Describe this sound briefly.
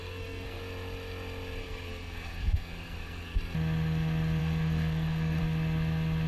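Small outboard motor on an inflatable dinghy running steadily.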